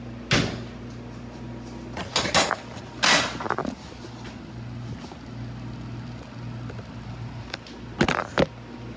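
Knocks and clanks of a metal baking tray being slid off a wall oven's rack, with the oven door shutting with a bang about three seconds in. A short pair of sharp clanks near the end as the tray is handled again.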